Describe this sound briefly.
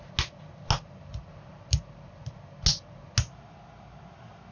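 Unofficial LEGO-compatible minifigure parts clicking as they are pressed and snapped together by hand.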